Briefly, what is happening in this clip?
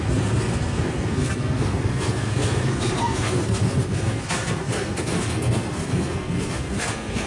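A long freight train of open box wagons rolling past, its wheels clicking and clattering over the track above a steady rumble.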